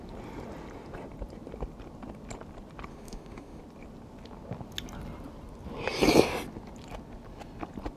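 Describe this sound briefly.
Close-up chewing of tteokbokki rice cakes, with wet smacks and many small clicks scattered throughout.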